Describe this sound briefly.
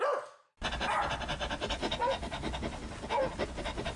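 Dogs barking fiercely and loudly in quick runs of barks. Several separate barking recordings follow one another, each ending in an abrupt cut.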